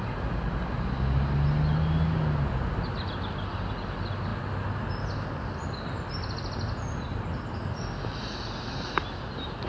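Outdoor ambience: a steady rush of background noise, with a low hum that swells and fades in the first three seconds, faint bird chirps, and one sharp click about nine seconds in.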